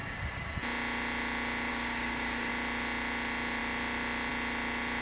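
A steady held tone with a full set of overtones. It starts suddenly about a second in, stays at one pitch and one level without wavering, and runs on for about five seconds.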